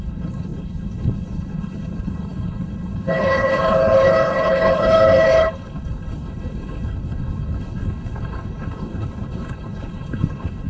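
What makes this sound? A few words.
horn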